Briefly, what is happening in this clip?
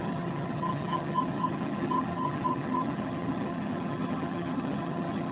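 Audi parking-sensor warning beeps: two runs of four short, high beeps.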